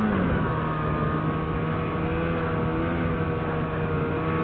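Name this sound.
snowmobile engine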